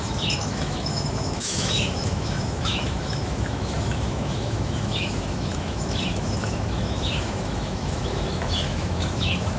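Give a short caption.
Seven-week-old Labrador retriever puppies playing on a concrete floor: scattered sharp clicks of claws and toys, with short high chirps throughout over a steady low hum.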